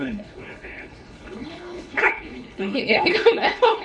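People's voices in a small room: a few drawn-out, sliding vocal sounds, then livelier overlapping talk in the last two seconds.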